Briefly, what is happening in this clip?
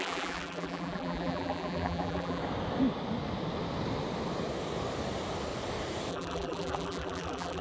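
Steady rushing of Clearwater Falls, a broad cascade of small waterfalls spilling over mossy rocks.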